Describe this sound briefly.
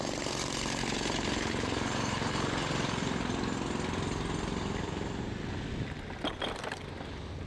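Riding noise from a bicycle rolling over brick paving.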